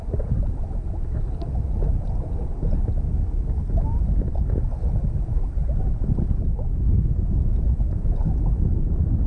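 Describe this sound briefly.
Wind buffeting the microphone in a steady low rumble, with small sea waves lapping.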